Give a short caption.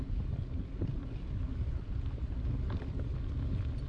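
Riding noise of a bicycle on a dirt trail, heard from a camera moving with the bike: a steady low rumble of wind on the microphone and tyres rolling over the ground, with scattered short clicks and rattles from bumps along the trail.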